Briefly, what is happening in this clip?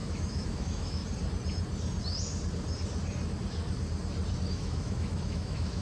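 Outdoor woodland ambience: insects chirring in a steady, high, pulsing trill, with short high chirps that sweep upward now and then, over a steady low rumble.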